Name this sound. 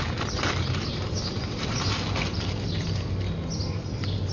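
bird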